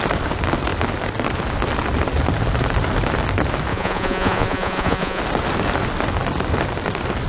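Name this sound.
rain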